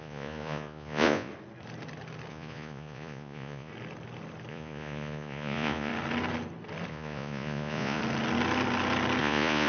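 Boat engine running steadily under a hiss of wind and water, its pitch rising about five and a half seconds in and climbing again near the end as it speeds up. A brief loud whoosh comes about a second in.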